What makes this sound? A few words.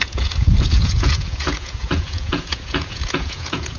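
plastic bag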